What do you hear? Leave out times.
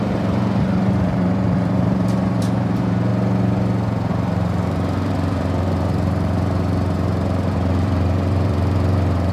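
Petrol walk-behind rotary lawn mower running at a steady speed while being pushed across grass.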